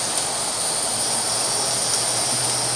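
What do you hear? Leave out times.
Steady high-pitched chorus of buzzing insects, with short rustles and scrapes a few times as hammock straps and fabric are handled against a tree trunk.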